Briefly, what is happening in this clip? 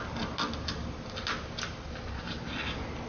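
A cat rubbing and nosing against the edge of a door.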